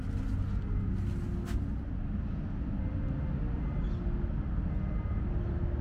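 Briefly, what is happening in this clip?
Steady low outdoor rumble, with a few faint sharp clicks.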